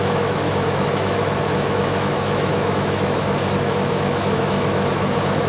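Whiteboard eraser rubbing across the board in repeated wiping strokes, faint, over a steady low hum.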